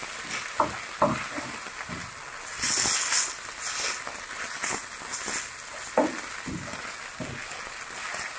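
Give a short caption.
Turkey breast and onion filling frying in a frying pan while a spatula stirs it, with a steady sizzle under many irregular knocks and scrapes of the spatula against the pan.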